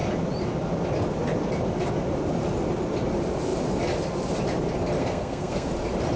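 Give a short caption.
MBTA Red Line subway train running between stations, heard from inside the car: a steady rumble of wheels on rail with scattered clicks and clacks.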